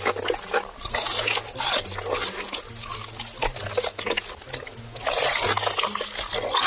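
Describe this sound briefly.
Close-miked eating of a spicy red-sauced fried chicken drumstick: crisp crackling bites of the coating.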